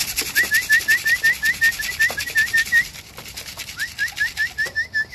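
Rapid whistled call of short high chirps, about six a second, used to call young racing homer pigeons in to the loft. It breaks off for about a second midway, starts again, and stops shortly before the end, with a pigeon's wing flaps near the start.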